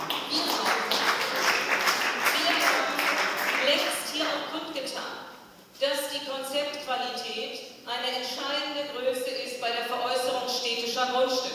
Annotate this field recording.
THEMEN DER AKTUELLEN STUNDE, 1. Wer gegen wen? Kultur - Kommerz – Stadtentwicklung (GAL), 2. Schwarz-grüne Haushaltsakrobatik - statt klarer Informationen planloser, Aktionismus (DIE LINKE), 3. Für ganz Hamburg - stadtverträgliche Entwicklung des Gängeviertels (CDU), 4. Gängeviertel - Stadtentwicklungspolitik nach dem Motto „Alles muss raus“ (SPD)